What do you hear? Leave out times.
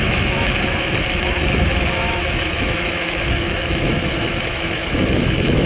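Wind rushing over the microphone and tyre rumble on asphalt from a bicycle riding along a road. The noise is steady.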